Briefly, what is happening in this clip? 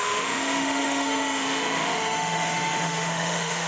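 A pulling tractor's engine revs up.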